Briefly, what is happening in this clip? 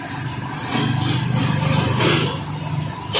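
A few sharp knocks.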